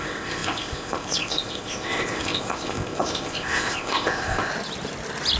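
Irregular clicks and knocks from a bicycle and a hand-held phone while riding, about eight in all, with the loudest a little past three and a half seconds in. A few faint bird chirps sound in the background.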